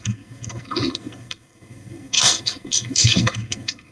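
Typing on a computer keyboard: faint, scattered keystrokes, with a quicker, louder run of key clicks past the middle.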